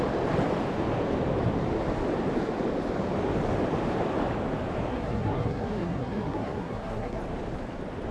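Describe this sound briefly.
Sea surf washing over shore rocks.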